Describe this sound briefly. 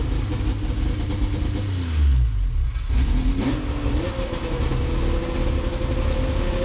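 A snowmobile's 800 cc three-cylinder two-stroke engine running steadily in an enclosed garage.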